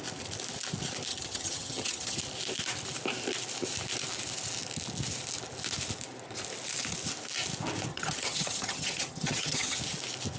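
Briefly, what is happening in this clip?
Plastic bubble wrap crinkling as it is handled and cut open with scissors, with irregular sharp crackles and snips.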